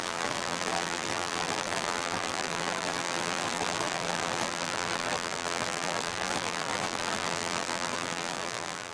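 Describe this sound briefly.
Heavy rain falling steadily, a dense even hiss of many drops.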